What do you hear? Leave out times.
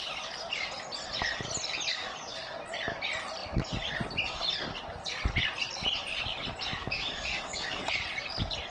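A pack of banded mongooses chattering: a dense, constant stream of quick high-pitched twittering chirps from many animals at once, the calls of a group mobbing a snake.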